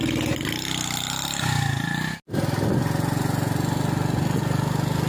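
Honda motorcycle engine running on a dirt track, louder and busier in the first second and a half. After a brief cutout about two and a half seconds in, it runs steadily at a lower level with a regular pulse.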